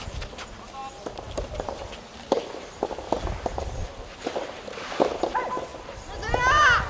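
Scattered footsteps and light knocks on an outdoor tennis court between points, with low rumble underneath. About six seconds in, a person gives a loud call with a rising-and-falling pitch.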